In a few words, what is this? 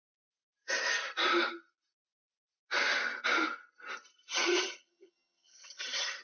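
breathing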